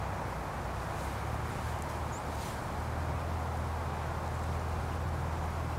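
Steady outdoor background noise with a low hum underneath, and a faint high chirp about two and a half seconds in.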